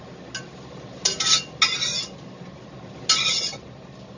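A spatula scraping around a stainless steel wok holding cooked scrambled egg, a few short scrapes in the middle and another near the end, over a low steady hiss.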